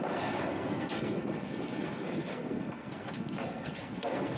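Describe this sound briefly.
Children pushing and running beside a spinning metal playground merry-go-round: scuffing footsteps on sandy dirt over a steady outdoor rush, with brief children's vocal sounds.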